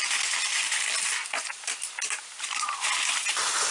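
Scissors snipping through a padded kraft-paper mailer, a quick run of crisp cuts with the paper crinkling. Near the end the stiff envelope paper rustles as it is pulled open.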